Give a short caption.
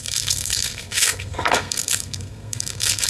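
Hands opening a small box and unwrapping a lighter from its packaging.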